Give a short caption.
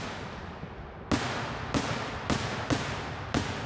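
Daytime aerial fireworks display.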